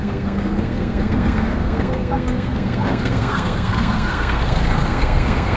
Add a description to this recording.
Walking in traditional markets